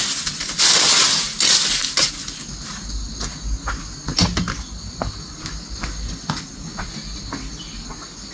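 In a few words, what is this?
dry leaves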